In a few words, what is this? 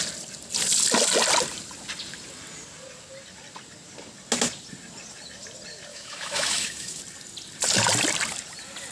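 water splashing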